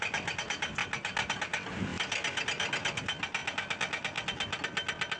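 An engine running steadily, with an even, rapid beat of about nine pulses a second.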